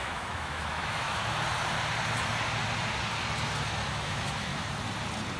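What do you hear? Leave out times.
Outdoor ambience with the faint high whine of a HobbyZone Apprentice STOL S ultra-micro RC plane's electric motor and propeller flying overhead.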